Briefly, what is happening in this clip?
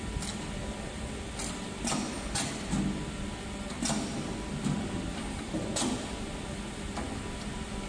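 3D CNC wire bending machine working a steel wire part.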